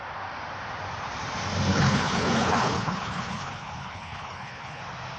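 A vehicle passing by: a rushing noise with a low rumble that grows louder, is loudest about two to three seconds in, then fades away.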